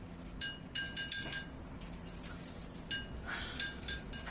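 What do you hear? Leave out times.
Small metal bell ornaments ringing as they are shaken and handled.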